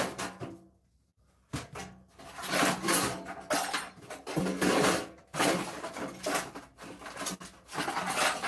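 Stripped metal microwave parts rattling and clattering as they are handled and sorted by hand, in a run of irregular bursts. There is a short pause about half a second in, and the sound dies away near the end.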